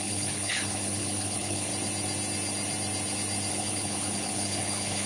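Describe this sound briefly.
Indesit washing machine running with a steady low hum, and two short sharp clicks.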